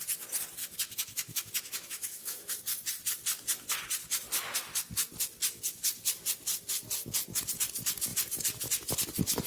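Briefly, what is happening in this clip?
Fingers rubbing and kneading through oiled hair on the scalp in quick, rhythmic, crackly strokes.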